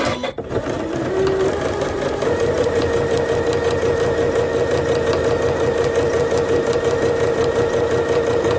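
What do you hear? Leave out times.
Electric sewing machine stitching a seam through layered fabric.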